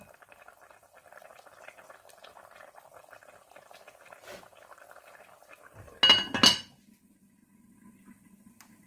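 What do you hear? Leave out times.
Stew simmering in a pot with a soft, steady bubbling, while a spoon scrapes and knocks against the pot.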